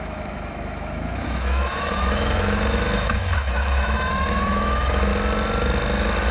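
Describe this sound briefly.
Ural Classic sidecar motorcycle's air-cooled boxer twin, heard while riding.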